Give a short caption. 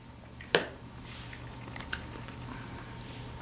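A young child biting and chewing a cookie: small crunching clicks.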